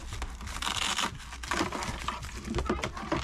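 Plastic packaging crinkling and rustling as a headset microphone and its cable are pulled out of a hard carrying case, with a denser burst of crinkling about half a second in.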